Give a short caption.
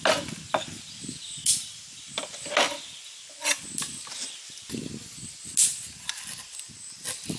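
Large kitchen knife chopping beef ribs on a thick round wooden chopping board.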